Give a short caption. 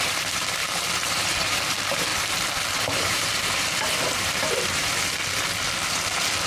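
Long beans stir-frying in a hot pan: a steady sizzle, with a wooden spatula scraping and knocking against the pan as the beans are turned.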